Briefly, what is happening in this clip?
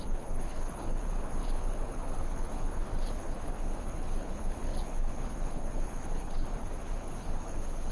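Insects trilling in a steady high ring.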